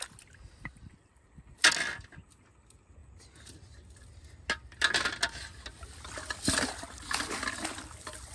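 Splashing and sloshing in shallow muddy water: a sudden splash about one and a half seconds in, then near-continuous sloshing of feet wading from about four and a half seconds in.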